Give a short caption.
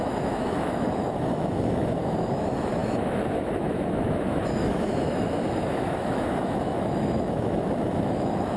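Wind rushing over a camera microphone mounted on a hang glider's control bar in flight, a loud steady rumble.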